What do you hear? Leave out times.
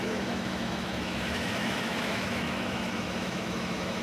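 Rolls-Royce convertible's engine idling with a steady low hum.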